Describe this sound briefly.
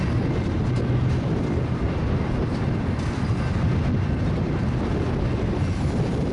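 Double-stack intermodal freight train passing close by: the steady, loud rumble of well-car wheels rolling on the rails.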